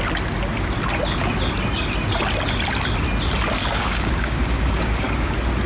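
River water lapping and trickling at the bank over a low steady rumble.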